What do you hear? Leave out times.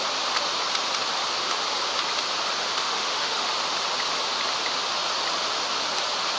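Waterfall and the stream cascading over rocks below it: a steady rush of falling water.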